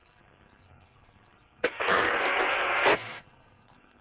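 Police scanner radio: a low hiss, then about two seconds in a transmission keys up with a click, gives about a second of loud static with no clear words, and cuts off with another click.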